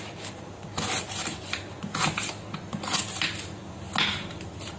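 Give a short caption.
Kitchen knife slicing a lemongrass stalk into rounds on a wooden chopping board: irregular clusters of short cuts and taps.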